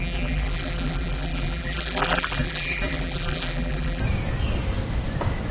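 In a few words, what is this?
junglefowl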